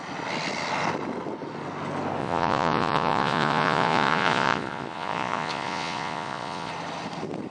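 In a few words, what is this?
tractor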